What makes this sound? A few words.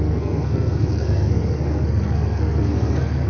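machine hum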